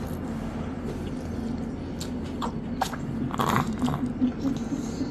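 A baby's wet mouth smacks and squelches as he gums and chews a piece of cheese, a handful of short smacks in the middle, over a faint steady hum.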